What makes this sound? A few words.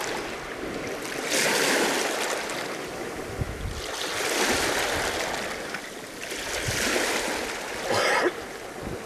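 ocean waves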